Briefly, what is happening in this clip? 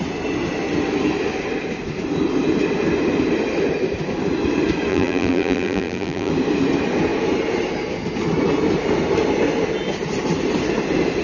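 Doon Express passenger coaches rolling past close by as the train departs, their wheels running steadily on the rails.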